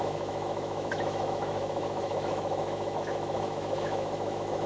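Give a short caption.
Aquarium equipment running: a steady hum over continuous moving water, with faint scattered ticks.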